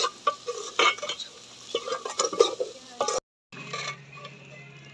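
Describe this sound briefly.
A steel ladle stirring and scraping thick onion masala in a metal cooking pot, with repeated clinks against the pot's sides and a light sizzle underneath.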